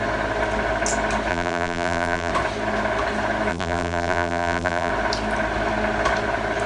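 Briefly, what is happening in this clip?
Soft eating sounds of pasta being slurped and chewed from a wooden fork, with a few faint clicks, over a steady room hum.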